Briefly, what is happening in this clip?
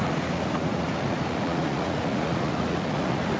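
Mountain stream rushing steadily under a footbridge, a constant roar of fast water over rocks.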